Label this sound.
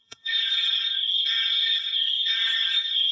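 fire alarm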